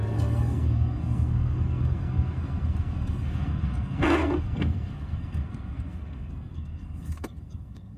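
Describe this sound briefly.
Car cabin rumble in rain.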